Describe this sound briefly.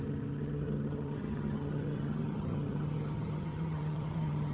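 Ventrac 4520 compact tractor's engine running steadily at an even speed.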